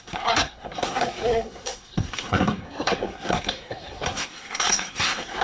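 Irregular knocks and clatter of a person sitting down on a roller seat and handling tools by a car wheel in a garage, with short pitched whines between the knocks.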